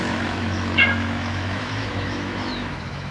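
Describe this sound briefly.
An engine drones steadily.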